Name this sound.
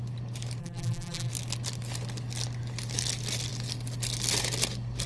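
plastic bag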